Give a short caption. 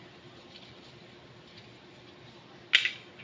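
Metal pistol parts clinking as they are handled and wiped with a cloth.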